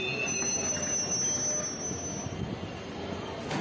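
Passenger train wheels squealing on the rails, thin high whining tones over the steady rumble of rolling coaches, fading out after a couple of seconds. A single loud thump comes near the end.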